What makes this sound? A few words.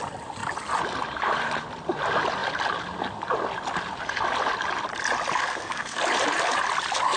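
water splashing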